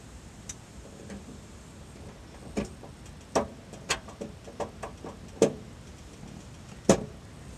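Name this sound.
propane heater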